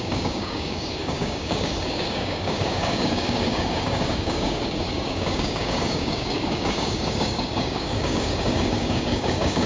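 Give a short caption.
A container freight train hauled by an electric locomotive approaches and passes at speed. Faint high steady tones come first.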